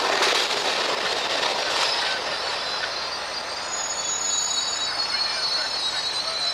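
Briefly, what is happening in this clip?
Amtrak passenger train's stainless-steel cars rolling past at speed, wheels clattering on the rails with a high-pitched wheel squeal at times.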